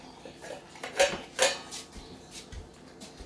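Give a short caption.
Dog eating from a stainless steel bowl on the floor: irregular metallic clinks and scrapes against the bowl, now and then in quick runs of clinks.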